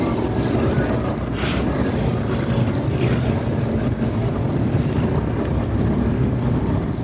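Riding in night-time city traffic: a vehicle engine running steadily with road noise, and a brief hiss about one and a half seconds in.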